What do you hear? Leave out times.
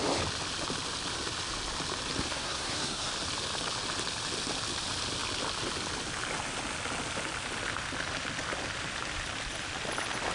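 Steady rushing of a brook's small waterfall cascading over rocks.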